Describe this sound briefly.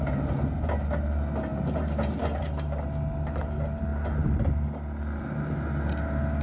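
Diesel engine of a John Deere compact track loader running as it lifts straw bales on its bale forks, with scattered clicks and knocks.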